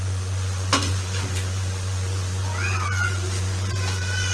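High-pitched, meow-like cries start about two and a half seconds in, the last one long and held. They sound over a steady low hum, after a single knock about half a second in.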